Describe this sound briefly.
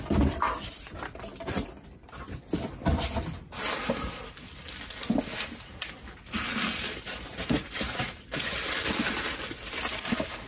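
Plastic bubble wrap and cardboard packaging crinkling and rustling as a bubble-wrapped package is handled, with a few knocks.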